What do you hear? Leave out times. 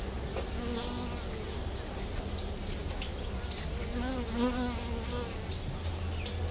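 Honeybees buzzing in their hive: a steady low hum from the clustered colony.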